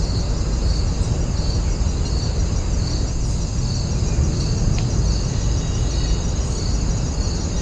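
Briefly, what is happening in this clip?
Crickets chirping steadily in a continuous high buzz.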